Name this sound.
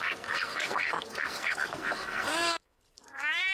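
waterfowl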